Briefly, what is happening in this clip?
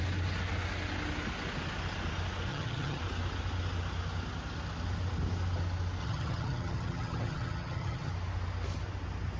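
A large vehicle engine runs nearby with a steady low hum.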